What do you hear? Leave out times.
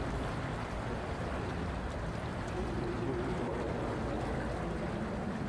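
Steady rush of running water in a large vaulted underground tunnel.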